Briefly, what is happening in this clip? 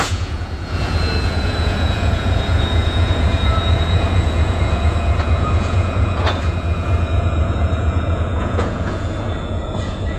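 Indian Railways diesel locomotive hauling a container freight train past at speed: a steady deep engine drone under a thin, high wheel squeal.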